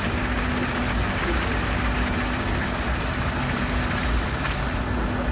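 Eurocopter EC135 helicopter's turbines idling on the pad: a steady, unchanging run with a constant low hum and a thin high whine.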